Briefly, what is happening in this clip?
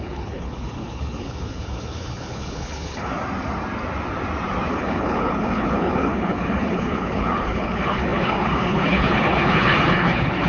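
Jet engines of a Boeing 777 airliner on low final approach to land, passing overhead.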